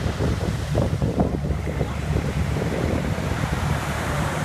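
Small surf breaking and washing up on a sandy beach, with wind buffeting the microphone as a steady low rumble that gusts harder in the first couple of seconds.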